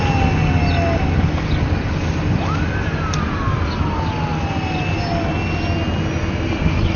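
Electric motor and propeller of a Seagull Extra 300 radio-controlled model plane in flight, its whine rising sharply and then sliding down in pitch as it makes passes, twice, with a third rise near the end. A steady low rumble runs underneath.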